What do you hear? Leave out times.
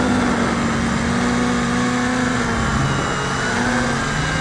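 RC Logger Xtreme quadcopter's electric motors and cracked 138 mm propellers whining in flight, heard from its onboard camera. Several tones slide down and back up as the throttle changes.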